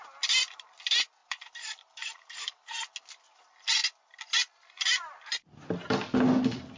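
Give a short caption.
Pine boards knocked and handled in a string of short, light clicks and taps.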